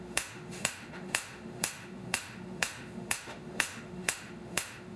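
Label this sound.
hammer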